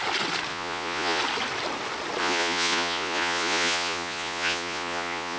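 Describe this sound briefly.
Steady rushing of flowing stream water.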